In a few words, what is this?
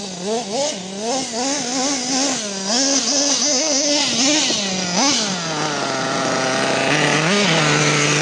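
RC car engine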